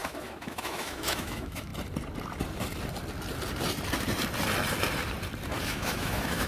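Footsteps crunching through dry fallen leaves: an irregular crackle that grows louder through the stretch.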